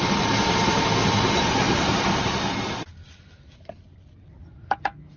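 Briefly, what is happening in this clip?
Belt grinder running with a small cast brass block pressed against the belt: a loud, steady grinding hiss over a machine hum.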